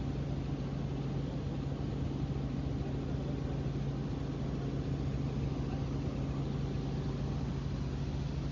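Helicopter engine and rotor running steadily, heard from inside the cabin: a loud, even drone with a strong low hum.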